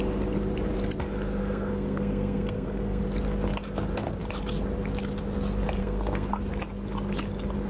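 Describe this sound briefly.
Two people chewing and eating close to a clip-on microphone, with many short wet mouth clicks and smacks. A steady low hum runs underneath.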